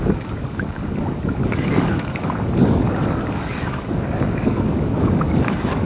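Strong gusty wind blowing on the microphone: a low rumble that swells and eases.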